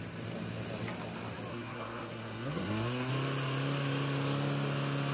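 Diesel engine of an Escorts Hydra 14 mobile crane running steadily, then revving up about two and a half seconds in and holding at the higher speed while the crane swings a concrete culvert pipe on its hook.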